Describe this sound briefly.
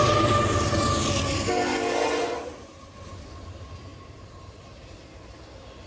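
Canadian Pacific freight train's lead GE AC4400CW diesel locomotives sounding the horn as they approach at speed.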